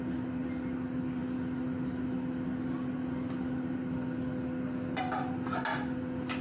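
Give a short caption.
A steady low mechanical hum over a faint hiss.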